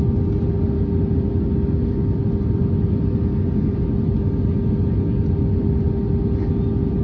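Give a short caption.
Cabin noise inside an Airbus A320-232 on approach, heard from a window seat over the wing: its IAE V2500 engines and the airflow make a steady, loud rush with a held tone running through it.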